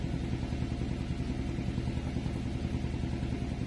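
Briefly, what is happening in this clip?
Boat engine running steadily at one low, even pitch.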